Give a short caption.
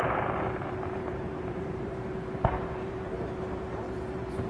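Aerial firework shells bursting.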